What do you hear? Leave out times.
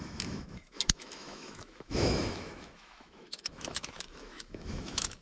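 Steel chain and via ferrata carabiners clinking and rattling in quick, uneven clicks as a climber pulls up a fixed chain on rock, with a few low bumps.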